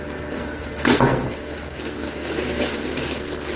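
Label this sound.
plastic bag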